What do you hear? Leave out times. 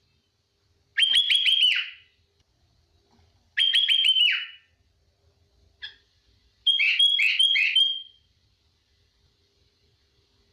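Sooty-headed bulbul (kutilang) singing.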